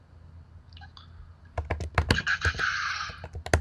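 Computer keyboard typing: a quick, irregular run of key clicks starting about halfway in, with a brief hiss among them.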